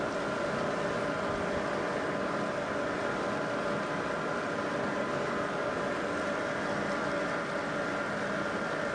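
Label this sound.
machine hum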